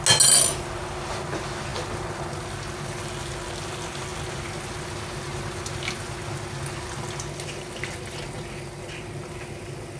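A metal spoon clinks and scrapes against a glass jar of tomato paste in a short, loud clatter about half a second in. A faint steady kitchen hum follows and cuts out abruptly near the end.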